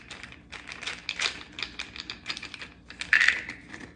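A small plastic pill bottle is handled and opened, making a string of small clicks and crinkles from the cap and seal. A louder one comes a little over three seconds in.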